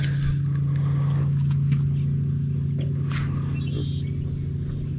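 A steady low mechanical hum, with a sharp click right at the start and a few faint knocks.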